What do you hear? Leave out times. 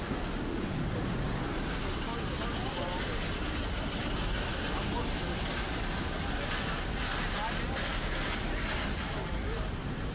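Loud, steady low rumble of a ship's hangar bay with indistinct crew voices and light knocks of cargo being handled.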